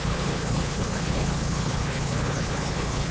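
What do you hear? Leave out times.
Pressure washer running steadily, its jet spraying the soffit and gutters: an unbroken hiss of water over a low machine hum.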